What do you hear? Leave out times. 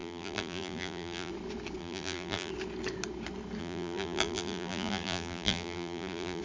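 Wrapper of a 1991 Topps Stadium Club baseball card pack torn open and crumpled.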